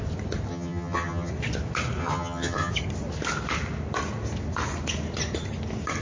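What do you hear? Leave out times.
Pickleball paddles striking a plastic pickleball in a rally: a dozen or more sharp, hollow pops at an irregular pace.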